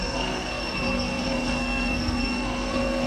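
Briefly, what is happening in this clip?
A steady, multi-toned machine whine that winds up in pitch as it starts, holds steady.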